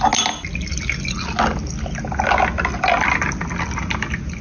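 Frozen red berries dropped into a ribbed glass tumbler with two sharp clinks, then water poured into the glass, splashing and filling it for a couple of seconds.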